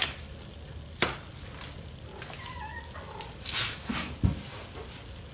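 A few sharp taps and a short rustle, with a faint brief wavering call from a domestic cat near the middle and a dull thump about four seconds in.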